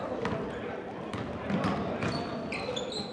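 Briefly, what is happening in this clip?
Basketball game sounds in a large gym: the ball bouncing on the hardwood floor, sneakers squeaking, and players and spectators calling out.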